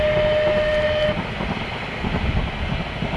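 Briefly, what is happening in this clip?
Manx Electric Railway 1894 vestibuled saloon tram sounding its horn on the approach to a level crossing.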